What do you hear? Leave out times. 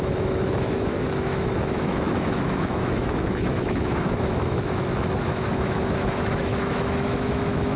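Motorcycle engine running at road speed under heavy wind rush. The engine note holds steady.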